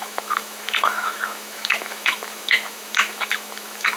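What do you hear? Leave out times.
A person chewing a BeanBoozled jelly bean.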